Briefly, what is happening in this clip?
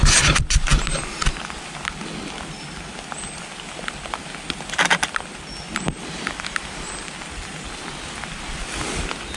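Light rain pattering steadily, with scattered clicks and knocks from a camera being handled on a tripod.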